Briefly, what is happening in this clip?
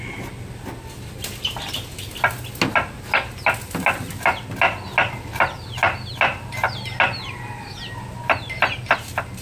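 Kitchen knife chopping shallots and green onions on a wooden cutting board.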